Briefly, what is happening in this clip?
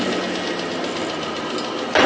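Bandsaw running with a steady hum as its blade finishes a cross cut through a wooden block.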